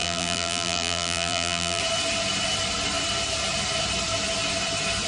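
Water spraying from an overhead rain shower head onto tiled walls, a steady hiss that stops abruptly near the end.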